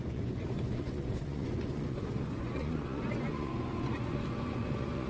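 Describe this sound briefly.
Asphalt plant burner and its blower fan running, a loud steady low drone.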